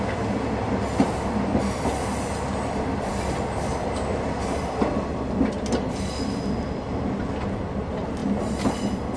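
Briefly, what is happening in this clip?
A KiHa 120 diesel railcar's running noise, heard at the gangway between coupled cars: a steady rumble of wheels on rail with sharp clicks and knocks.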